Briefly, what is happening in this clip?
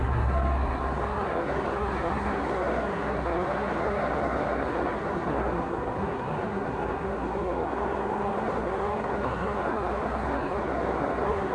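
Paramotor engine and propeller running steadily in flight, its pitch dipping and climbing back a few times.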